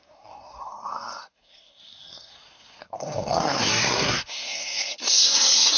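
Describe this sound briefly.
Monster roars and growls voiced for fighting toy monsters.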